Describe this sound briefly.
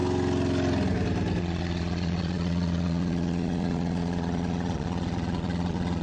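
Daihatsu Hijet kei pickup's small three-cylinder engine running as the truck creeps along, its note rising and falling with the throttle.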